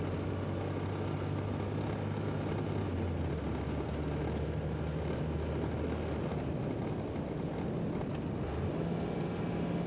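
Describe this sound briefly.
Stock 24-valve VP44 Cummins 5.9 L straight-six turbo-diesel under way, its exhaust running through a factory-size pipe with an aftermarket muffler and turndown.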